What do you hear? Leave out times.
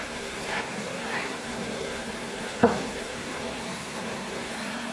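Kitchen mixer tap running steadily into a stainless steel stock pot in a stainless sink, filling it with water around a large beetroot.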